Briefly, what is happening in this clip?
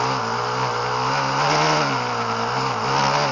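Small petrol engine of an off-road vehicle running under changing throttle as it drives over rough ground, its pitch rising and falling, with occasional sharp knocks.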